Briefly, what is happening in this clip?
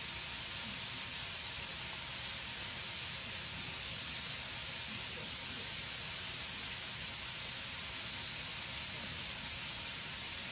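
High-pressure misting nozzles spraying fog: a steady, high-pitched hiss.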